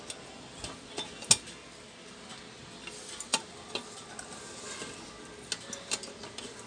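Scattered light clicks and taps of a screwdriver and a plastic power-socket housing against a rice cooker's plastic body as the socket is fitted back in place; the sharpest click comes a little under one and a half seconds in.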